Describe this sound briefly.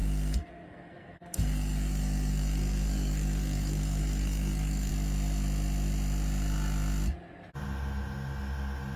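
Small airbrush compressors running in turn.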